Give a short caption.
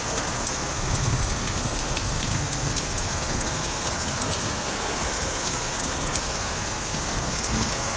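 Steady rain pouring, with overflowing gutters spilling and sharp individual drips splashing throughout.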